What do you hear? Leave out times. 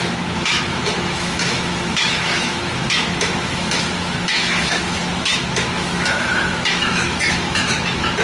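Butter and chopped vegetables sizzling on a large iron tawa while a metal spatula and a flat masher scrape and strike the griddle in sharp, irregular clacks. A steady low hum runs underneath.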